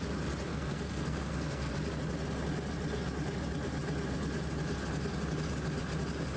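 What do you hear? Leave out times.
Bushmaster 2000 Trimotor's radial piston engines and propellers running steadily, heard from inside the cabin.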